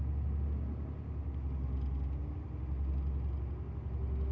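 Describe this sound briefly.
Scania K114 IB coach's diesel engine heard from inside the passenger cabin, with a deep drone pulling the coach up to speed.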